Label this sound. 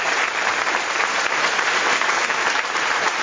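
applause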